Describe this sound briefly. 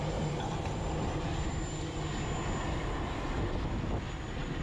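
A steady, continuous low mechanical drone under an even rushing noise, with no break or change.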